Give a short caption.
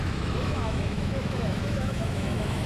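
Motorcycle underway in a group of bikes, its engine and wind on the action camera's microphone blending into a steady low rumble.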